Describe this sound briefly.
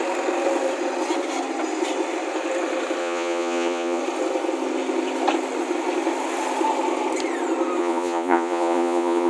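JCB 3DX backhoe loader's diesel engine running steadily under load while the backhoe arm digs.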